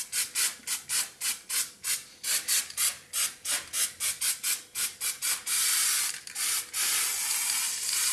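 Aerosol can of paint stripper spraying, first in short quick puffs about three a second, then in a long steady hiss from about five seconds in, broken once briefly.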